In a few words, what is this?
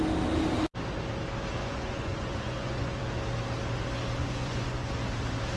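machinery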